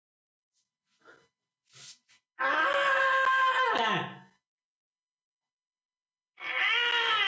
Dinosaur sounds
beast, dragon, groan, growl, horror, monster, scary, screaming, tyrex, zombie